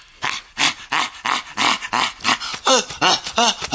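Rapid run of short, high, animal-like vocal yelps, about three a second, each rising and falling in pitch, from a film soundtrack excerpt.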